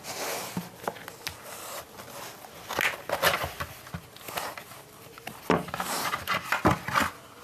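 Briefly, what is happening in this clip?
Unboxing handling noise.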